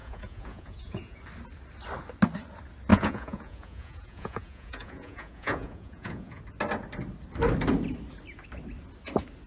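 Scattered knocks and clatters as a metal food bowl is set down and a caravan door is handled and opened, with a few short, high chirping calls between them.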